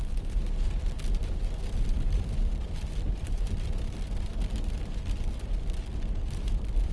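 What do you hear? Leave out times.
Steady low rumble of a car cruising at about 80 km/h on a wet highway, heard from inside the cabin, with a faint hiss of tyres on wet road and rain over it.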